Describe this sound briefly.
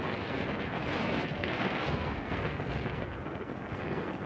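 Wind buffeting the microphone.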